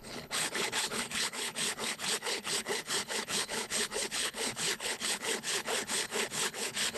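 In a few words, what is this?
hand saw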